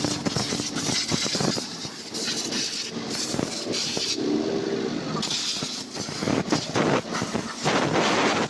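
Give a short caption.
Water spraying from a hose nozzle, hissing and spattering against a motorcycle and the wet concrete floor, rising and falling as the spray moves.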